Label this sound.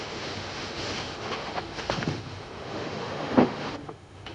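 rushing noise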